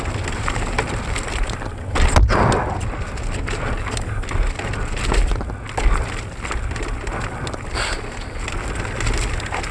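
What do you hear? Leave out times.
Mountain bike descending a dirt forest trail at speed: tyres rolling on dirt and the bike rattling, over a steady low rumble of wind on the action camera's microphone.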